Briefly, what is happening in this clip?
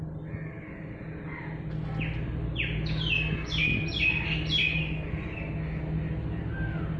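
A crow cawing.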